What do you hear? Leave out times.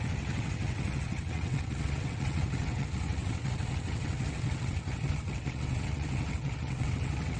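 Band sawmill running steadily with a loud, low machine hum.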